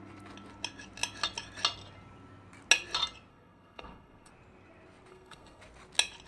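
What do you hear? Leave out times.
A knife slicing grilled kielbasa on a plate.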